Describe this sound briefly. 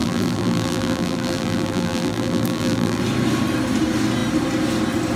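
A Diedrich drum coffee roaster running mid-roast: the steady drone of its drum motor and fans.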